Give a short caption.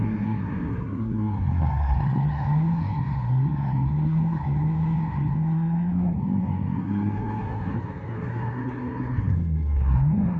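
A drift car's engine revving hard while its rear tyres squeal through long slides, heard from inside the cabin.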